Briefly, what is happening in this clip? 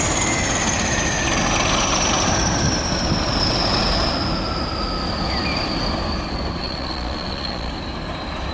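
A Class 20 and Class 37 diesel locomotive pair, both with English Electric engines, passing at speed with a nuclear flask wagon.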